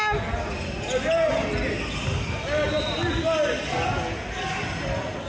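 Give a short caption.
A basketball bouncing on a hardwood gym floor a few times, over the echoing chatter of spectators in a large gym.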